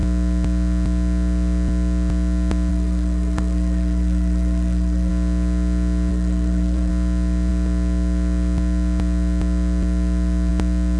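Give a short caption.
Steady electrical mains hum with a fixed low pitch and no game sound.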